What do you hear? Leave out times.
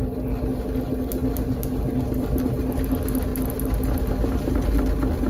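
Electric pottery wheel's motor humming steadily as the wheel spins, with faint wet clicks from clay being worked under the hands.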